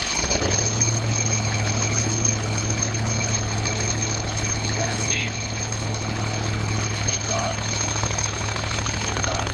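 Kohler Command PRO 30 air-cooled V-twin engine catching on the starter and then running steadily on half choke, a cold start. A steady high whine sits above the engine note.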